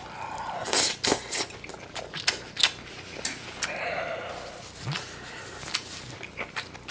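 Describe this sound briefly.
A person eating bulgogi and kimchi close to the microphone: wet chewing with many sharp lip-smacking clicks, and a brief murmur or two.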